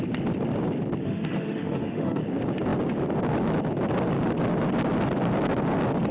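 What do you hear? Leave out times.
Loud, steady rumble of wind and vibration on a bike-mounted action camera's microphone during a mountain-bike ride down a rough singletrack.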